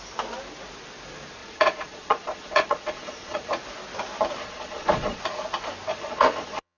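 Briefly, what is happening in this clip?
Irregular light clicks and knocks from hands and a tool working on a wall-mounted ultracapacitor bank panel.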